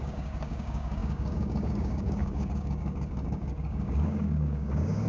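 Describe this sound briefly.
1979 Jeep CJ7's engine running hard as it spins donuts in loose dirt.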